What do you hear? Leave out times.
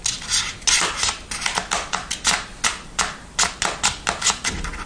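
Plastic wrappers of two Magnum Double Chocolate bars crinkling as fingers squeeze and rub them, a dense fine crackle in two long bursts with sparser crackling between.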